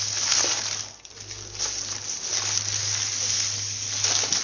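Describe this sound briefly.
Thin plastic bag rustling and crinkling as green peppers are packed into it by hand.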